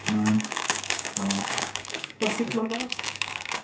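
A shiny snack wrapper crinkling and crackling as it is pulled and twisted open by hand, in irregular crackles.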